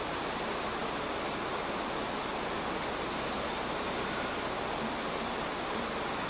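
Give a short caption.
Steady rain, an even hiss with no breaks or changes.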